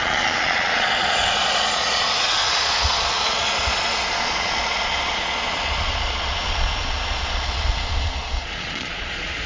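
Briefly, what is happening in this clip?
Electric drive motor and gearbox of a six-wheeled radio-controlled model tipper truck whining as it drives.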